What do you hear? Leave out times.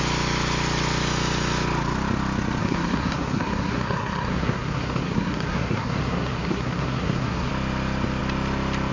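Gas-powered pressure washer's engine running steadily, with the hiss of the water jet spraying.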